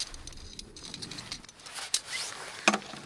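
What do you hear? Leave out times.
Metal parts of a portable steel fire box clinking, rattling and scraping as it is unpacked and assembled, with rustling of its fabric carry bag. Scattered sharp knocks and clicks come through the whole stretch.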